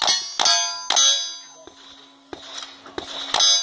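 Rifle shots in quick succession, each followed by the ringing clang of struck steel targets, then a pause with faint clicks and one more shot and ring near the end. The uploader says the rifle is firing out of battery, going off before the action is fully locked.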